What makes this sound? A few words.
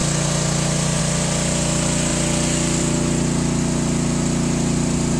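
engine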